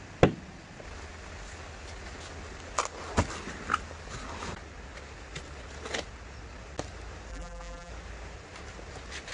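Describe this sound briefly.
Scattered light clicks and taps of objects being handled, irregular.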